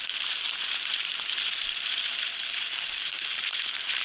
Anthill at the shore side of the rapids Husån. Recorded with piezo transducer at the World Listening Day, 18th july 2010.
Sweden, July 2010